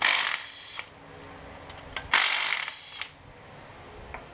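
Cordless impact wrench run in two short bursts, the second starting about two seconds after the first, working bolts on a tractor engine, with a few small metal clicks between them.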